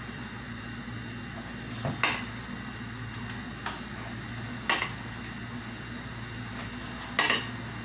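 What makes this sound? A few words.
cooking utensil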